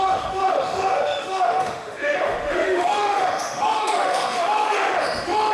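Gym court sounds during live play: players and coaches calling out across the hall, with a basketball being dribbled on the hardwood floor.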